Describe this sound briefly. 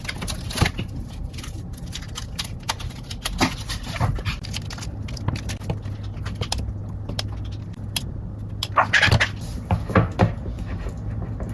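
A utensil scraping and tapping against a small ceramic bowl as softened butter is stirred and mashed.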